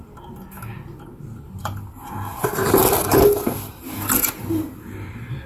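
Handling noise from a gloved hand working with a heat pump's control board: a light click about one and a half seconds in, then two short bursts of rustling and scraping a second or so apart.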